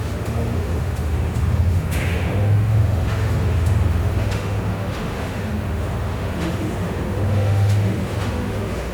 Northcote, Auckland, New Zealand - St. Mary's Catholic Church Before Mass
This is recording just 10 to 15 mins before mass starts where people are just walking in, they had a special gong that day I wish I could've recorded it.
18 March 2012, 16:50